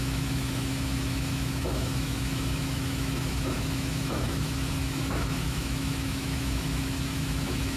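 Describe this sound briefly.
Large Husky hydraulic plastic injection molding machine running: a steady machine hum holding a couple of constant tones.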